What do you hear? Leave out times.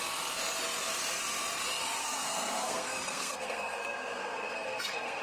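A power tool working metal: a steady, harsh grinding noise with a motor whine, starting abruptly.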